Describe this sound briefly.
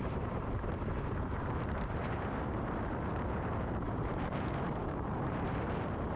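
Loud, steady rush of wind buffeting the microphone at downhill speed, over the rumble of board wheels rolling on asphalt.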